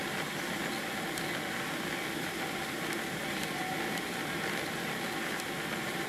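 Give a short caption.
Steady cabin noise inside a Boeing 767 airliner on approach to landing: the jet engines and the rush of air over the fuselage make an even roar, with a faint steady hum in it.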